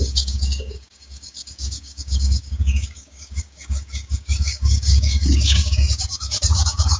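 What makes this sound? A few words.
crayon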